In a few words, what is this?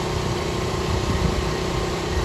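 drone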